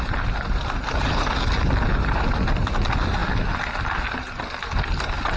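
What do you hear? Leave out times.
Loud wind buffeting on the microphone of a camera riding a mountain bike down a rocky singletrack.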